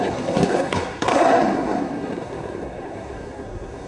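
Skateboard wheels rolling on asphalt, with a few sharp clacks of the board as a trick is done and landed about a second in, the loudest just after. The rolling then slowly fades as the board goes away.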